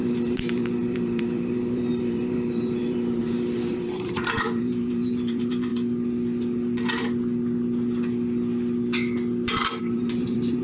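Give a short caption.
Scattered clicks, clinks and light knocks of small steel parts, bearing wheels and screws being handled and fitted by hand, over a steady low hum.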